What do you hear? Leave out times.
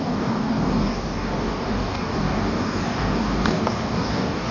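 Street traffic noise.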